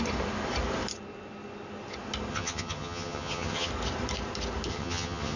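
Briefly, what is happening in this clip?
Small hex screws being worked by hand through tight holes in a laser engraver's aluminium frame: faint runs of clicks and scrapes from the tool and threads, with brief pauses.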